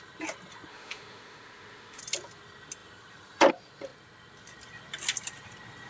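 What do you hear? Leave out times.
Hands working at rubber hoses and plastic connectors in a car engine bay: scattered small clicks, taps and metallic clinks.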